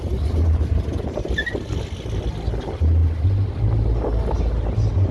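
Wind buffeting the phone's microphone in uneven low rumbling gusts, over the sound of car engines in the lot.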